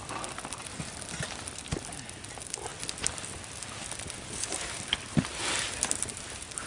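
Burning birch-log torch crackling, with irregular sharp pops over a steady low rush of flame. The loudest pop comes about five seconds in, followed by a brief swell of noise.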